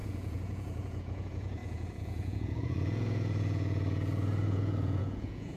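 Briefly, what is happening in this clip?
Ducati Scrambler's air-cooled L-twin engine running under way at town speed, heard from on the bike.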